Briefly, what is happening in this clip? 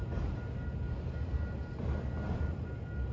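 BNSF autorack freight cars rolling past over a grade crossing.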